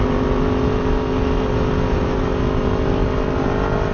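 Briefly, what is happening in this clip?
2020 Yamaha YZF-R6's inline-four engine under way.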